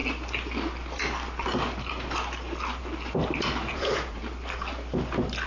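People chewing breaded shrimp coated in very hot sauce at a table, with irregular small mouth smacks and clicks.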